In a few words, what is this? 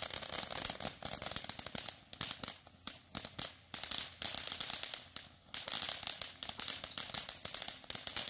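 firework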